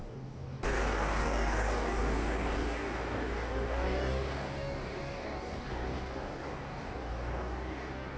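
Diesel engine of a yellow wheeled tractor-loader driving past on the road, with traffic noise. It starts abruptly about a second in and slowly fades as the machine moves away.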